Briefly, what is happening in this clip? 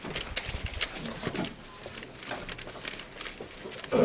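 3x3 Rubik's cube being turned fast by hand, a dense run of plastic clicks and clacks as its layers snap round.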